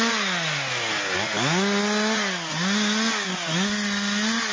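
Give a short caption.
Stihl MS 361 two-stroke chainsaw cutting through pine logs and branches. It starts with one long cut, the engine pitch sagging under load.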